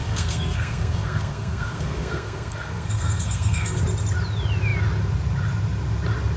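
Birds calling: clear whistles sliding down in pitch, and a rapid clicking chatter about halfway through, over a steady low rumble.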